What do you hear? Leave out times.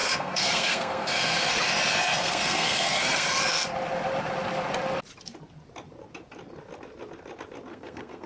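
Combination woodworking machine's jointer running with a steady motor hum, a rough board fed over the spinning cutterhead in repeated passes, each pass a loud rushing cutting noise.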